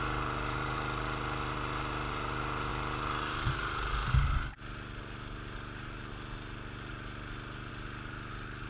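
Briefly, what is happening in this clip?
Briggs & Stratton lawn mower engine running steadily at a constant speed, pushing a homemade pontoon boat, with its wake churning the water.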